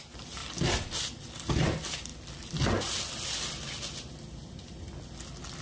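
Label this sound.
water, plastic bag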